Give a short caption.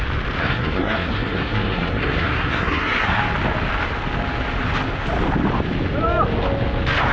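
Steady wind rumble buffeting the microphone of a camera moving along with electric unicycles on a dirt track, mixed with tyre noise on the wet gravel.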